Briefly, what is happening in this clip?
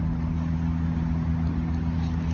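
Steady low mechanical hum, engine-like, with a few faint clicks on top.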